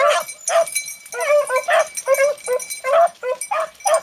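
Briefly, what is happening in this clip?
A pack of beagles baying while trailing a rabbit.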